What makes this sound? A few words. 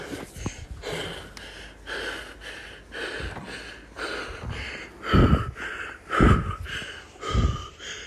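breathing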